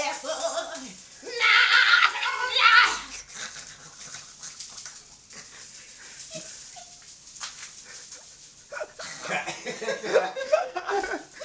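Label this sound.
human voice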